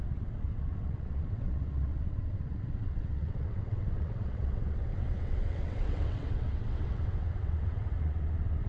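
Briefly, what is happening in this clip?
Wind buffeting and road noise on a BMW C 400 X scooter in motion, heard through a camera on its windscreen: a steady low rumble.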